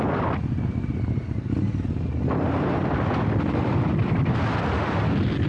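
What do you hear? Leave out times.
Triumph Scrambler 900's parallel-twin engine running as the motorcycle rides along, with wind buffeting the microphone.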